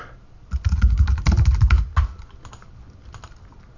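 Typing on a computer keyboard: a quick run of keystrokes about a second in, then a few fainter clicks.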